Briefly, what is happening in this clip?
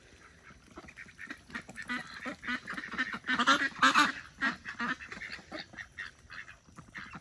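White domestic ducks quacking on and off.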